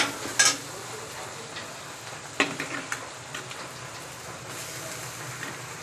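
Metal spatula scraping and knocking against a wok a few times, with the sharpest knocks near the start and about two and a half seconds in. A low sizzle of onions, chillies and spice paste frying in oil runs underneath.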